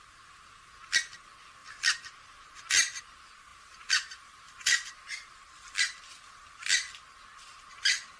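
Swamphen giving a series of short, sharp calls, about one a second.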